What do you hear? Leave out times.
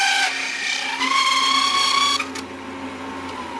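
Shopsmith's motor turning a 2 1/8-inch hole saw at slow speed through acrylic sheet.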